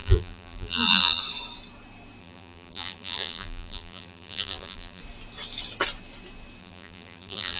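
Packaging being handled: a thump just after the start, a brief breathy sound about a second in, then on-and-off rustling and crinkling of plastic and cardboard as a boxed item is picked out.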